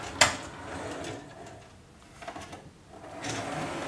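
Sliding doors of a built-in wardrobe being moved along their track, with a sharp knock about half a second in and quieter rolling and rubbing after it.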